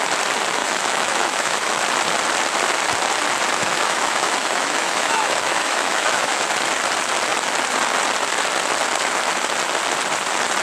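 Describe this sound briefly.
Steady, heavy rain hissing, with no break.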